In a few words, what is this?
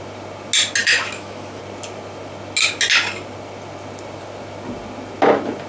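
spoon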